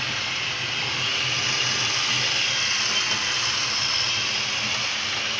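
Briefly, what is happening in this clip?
Model diesel locomotive with its coaches running on a model railway track: a steady whirring hiss of motor and wheels, with a few scattered short clicks.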